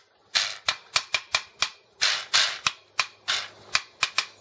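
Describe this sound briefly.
Quijada, a dried animal jawbone percussion instrument, scraped along its teeth with a wooden stick: rapid runs of sharp dry clicks in a rhythmic pattern.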